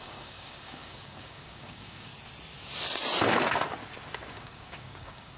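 Homemade potassium nitrate–sugar rocket motor clamped in a vise igniting: about two and a half seconds in, a short rising hiss ends half a second later in a single sharp bang that fades within a second, the motor bursting rather than burning through.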